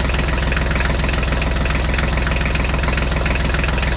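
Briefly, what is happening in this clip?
A vehicle engine idling with a steady low chug.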